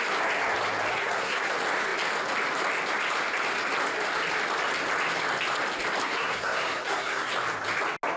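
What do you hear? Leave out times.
Small audience applauding, many hands clapping steadily.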